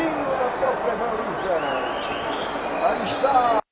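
Men's voices talking over a faint stadium background; the sound cuts off suddenly near the end.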